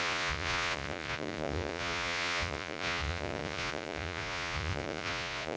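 Aerial fireworks going off in rapid succession: a dense, unbroken stream of bangs and crackling pops as shells launch and burst overhead.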